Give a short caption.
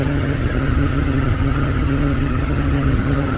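Street traffic ambience.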